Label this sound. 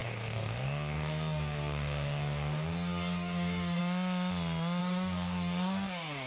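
chainsaw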